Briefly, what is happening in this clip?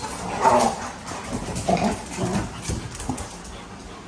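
Dogs play-fighting, giving short bursts of barks and whines.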